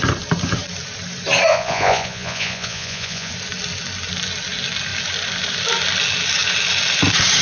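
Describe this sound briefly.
Onions and ground spices sizzling in a nonstick frying pan, with a wooden spatula stirring and scraping against the pan in quick strokes.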